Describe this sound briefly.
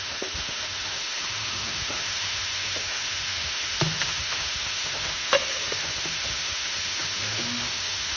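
Slices of pork sizzling steadily on a tabletop electric grill pan, with a few sharp clinks.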